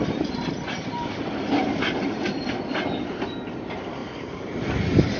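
Freight train of covered hopper cars rolling slowly past, with a steady rumble and the wheels clacking and knocking over the rail joints. A louder knock comes about four and a half seconds in.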